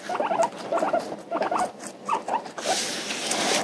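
Guinea pigs chewing cucumber, a quick run of small, faint crunches repeating a few times a second. A soft rustle comes in briefly near the end.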